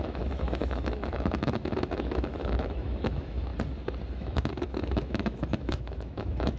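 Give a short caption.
Aerial fireworks display: many sharp bangs and crackles from bursting shells in quick succession, over a steady low background.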